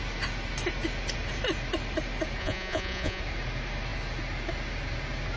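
A woman crying in a quick run of short, breathy sobs, clustered about a second to two and a half seconds in, over the steady low hum of a car cabin.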